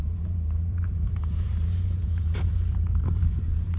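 A boat's engine running with a steady low drone, with a few faint clicks over it.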